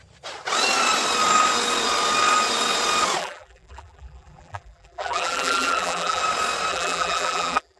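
Electric hand planer running and cutting along the wooden top of a homemade table saw in two passes of about three seconds each, each with a steady high whine over the cutting noise; the second pass cuts off abruptly. The top is being planed flat because it has warped from expansion.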